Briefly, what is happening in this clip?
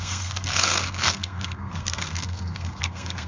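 Paper wrapping crinkling, rustling and tearing in irregular bursts as a sandwich is unwrapped from a paper bag and checkered wax paper, with a few louder rips. A steady low hum runs underneath.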